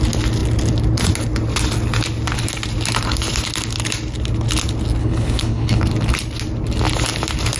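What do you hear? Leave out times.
Clear plastic zip-top pouch of loose-leaf tea crinkling as fingers handle and squeeze it, with irregular sharp crackles and the dry leaves shifting inside.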